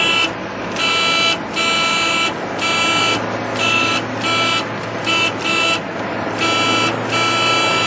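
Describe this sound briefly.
Honda Civic's horn honked over and over in an irregular string of short taps and longer blasts, each a steady tone. It is heard from inside the car over engine and road noise.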